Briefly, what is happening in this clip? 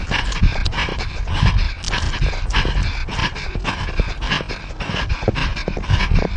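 A dog panting fast and hard right at the microphone while running, with low thumps and jostling of the body-mounted camera.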